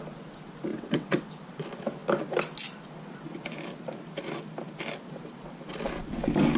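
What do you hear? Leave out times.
Irregular clicks, taps and clatter of hand assembly work on a quad's parts.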